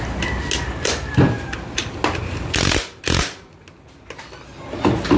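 Socket ratchet on a long extension working a bolt on a car's engine mount: scattered sharp metal clicks, with two louder, longer clunks about two and a half and three seconds in.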